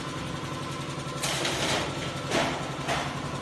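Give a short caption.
Roof sheet roll forming machine and its automatic stacker running: a steady machine hum broken by several sharp clanks and bangs.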